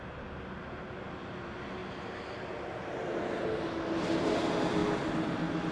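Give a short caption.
Freeway traffic going by.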